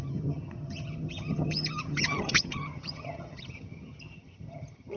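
Dogs playing, with a quick run of high-pitched squeaks about two seconds in and a few fainter, lower calls after.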